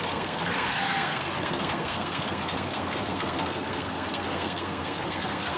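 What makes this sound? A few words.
car engine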